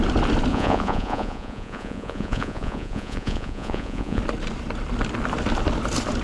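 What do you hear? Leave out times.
Wind buffeting the microphone over the rolling noise and rattle of a mountain bike, a 2023 Ibis Ripmo V2S, descending a dirt downhill trail, with scattered clicks and knocks from bumps in the trail.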